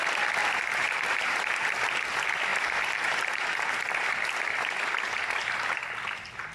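Audience applauding, with dense clapping that thins out and fades away near the end.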